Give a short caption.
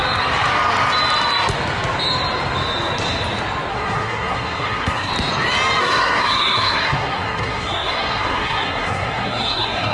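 Indoor volleyball rallies in a large, echoing hall: the ball being struck and bouncing on the court, players calling out, over a constant babble of crowd voices.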